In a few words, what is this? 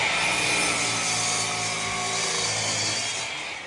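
miter saw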